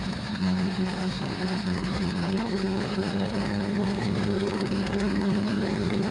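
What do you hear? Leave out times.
A DJI quadcopter's electric motors and propellers whir steadily, heard close up from its onboard camera.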